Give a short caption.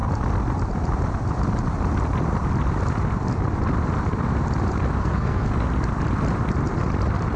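A 2006 Mini Cooper S driving at a steady pace, heard as loud, steady wind noise buffeting the microphone over engine and tyre noise.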